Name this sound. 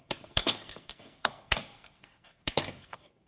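power tool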